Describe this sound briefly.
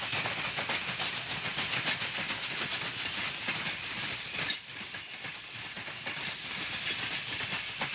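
A train running.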